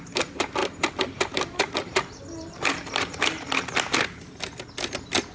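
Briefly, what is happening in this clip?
Bursts of rapid, sharp clicking and clattering from hard plastic toys being handled, many clicks in each cluster, like a typewriter, with short pauses between clusters.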